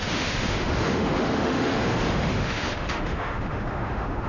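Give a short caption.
Wind buffeting the microphone of a moving vehicle: continuous low rumbling noise with road noise beneath.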